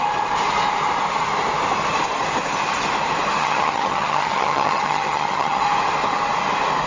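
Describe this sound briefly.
WAP-7 electric locomotive's horn sounding as it passes.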